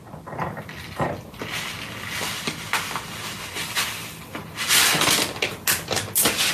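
Plastic packet of white sesame seeds rustling and crinkling in the hands, with scattered light ticks; the crinkling gets louder past the middle.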